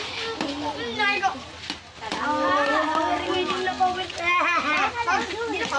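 A spatula knocks and scrapes against a large metal wok while a bubbling coconut mixture is stirred, giving sharp knocks at irregular intervals. Children's voices chatter throughout.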